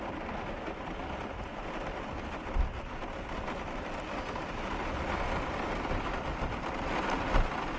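Steady heavy rain falling on the RV's window and around the camper, an even hiss of drops. Two dull low thumps stand out, about two and a half seconds in and near the end.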